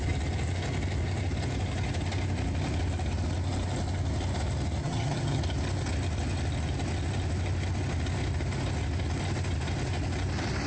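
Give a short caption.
Big engines of mud-bog vehicles running steadily, loud and low, while a truck stuck deep in mud is towed out.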